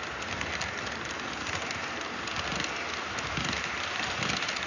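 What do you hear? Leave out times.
Model freight train running past on layout track: its rumble grows louder.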